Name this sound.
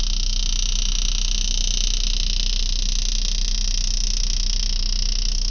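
engraving tool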